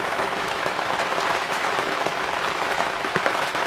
workum, het zool: marina, berth h - the city, the country & me: rainy morning
rainy morning aboard
the city, the country & me: june 23, 2015
Workum, The Netherlands, 23 June 2015, ~10:00